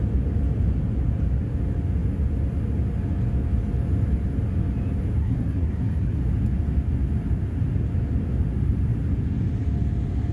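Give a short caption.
Steady, loud low rumble of a Boeing 787-8's cabin with its engines running, heard from a window seat.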